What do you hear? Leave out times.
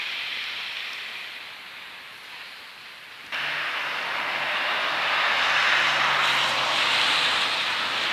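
Road traffic passing on a wet road.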